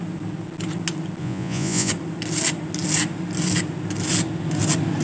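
A brush scrubbing a mobile phone's circuit board to clean the water-damaged area: a run of faint, quick rubbing strokes, about two a second, starting about one and a half seconds in.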